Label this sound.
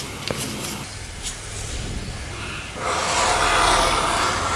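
utility knife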